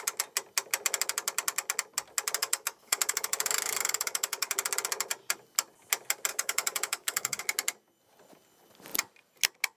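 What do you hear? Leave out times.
Hand-cranked winch on a log hoist ratcheting.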